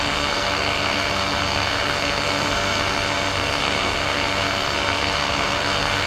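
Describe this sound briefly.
Paramotor engine and propeller running steadily in flight, an even drone that holds at one pitch throughout.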